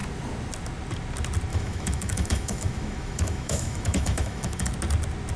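Typing on a computer keyboard: irregular runs of key clicks, the loudest strokes about three and a half seconds in.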